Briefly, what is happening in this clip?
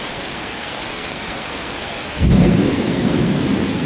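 Oil sizzling steadily around a bread pakoda as it deep-fries.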